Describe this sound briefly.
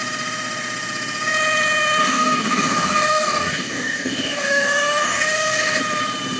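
Electric drill driving a paint mixer paddle in a 5-gallon pail of thick, yogurt-like ceramic roof coating.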